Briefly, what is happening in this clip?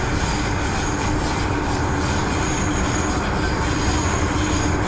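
MTR M-train electric multiple unit running through a tunnel, heard from inside the carriage: a loud, steady rumble with a constant hum.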